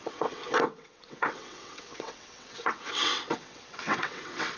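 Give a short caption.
Wooden clothespins and small foam pads being handled on a plywood workbench: scattered clicks, taps and short rustles.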